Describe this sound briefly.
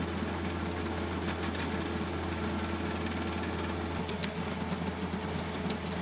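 A John Deere compact tractor's diesel engine runs steadily under load, driving a Baumalight 1P24 PTO stump grinder whose cutter wheel chews down a tall wood stump.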